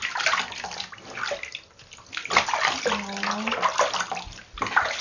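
Water splashing and sloshing in a bathtub as hands wash a Rottweiler puppy standing in shallow water, in uneven splashes. A short low vocal sound comes about two thirds of the way through.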